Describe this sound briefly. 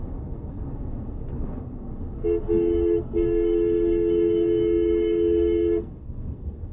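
Two-tone car horn honking.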